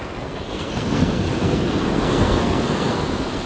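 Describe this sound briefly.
Ocean surf washing up a sandy beach.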